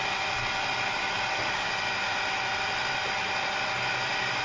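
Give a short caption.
Small electric motor in the base of a water tornado-maker toy running steadily, spinning the water, an even whir with a constant whine.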